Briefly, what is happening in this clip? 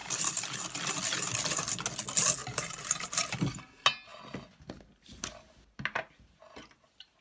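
Wire whisk beating sugar into eggs in a stainless steel bowl.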